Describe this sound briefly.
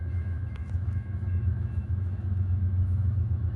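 BNSF GE ES44AC diesel locomotives approaching, a deep engine rumble that grows steadily louder as they near.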